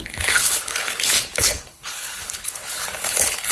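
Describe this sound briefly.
Hands handling slime-making materials over a glass dish: scattered soft crinkles, rustles and taps.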